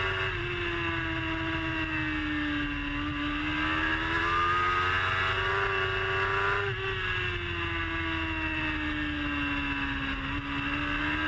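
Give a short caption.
Racing superbike's engine at high revs, heard from a camera mounted on the bike, its pitch rising and falling in long sweeps through the bends, with a few quick drops and wobbles where the rider shifts gear or closes the throttle.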